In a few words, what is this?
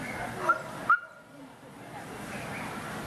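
dog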